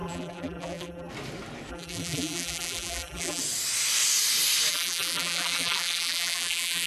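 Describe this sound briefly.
Victorian Railways R class steam locomotive venting steam.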